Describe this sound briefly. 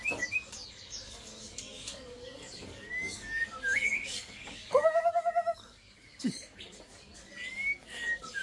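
Caged songbirds chirping and whistling in short, scattered calls.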